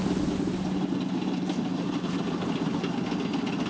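Main battle tank's engine running with a steady low hum.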